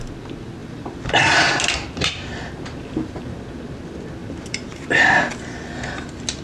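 Hand-operated sight-pusher tool being worked on a pistol slide to push out a tight stock sight: two short scrapes of metal, a sharp metallic click just after the first, and a few lighter clicks of tool and slide.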